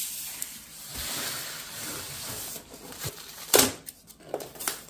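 Large flat cardboard parcel being handled, with a rustling scrape of cardboard, then one sharp slap-like knock about three and a half seconds in and a few lighter clicks.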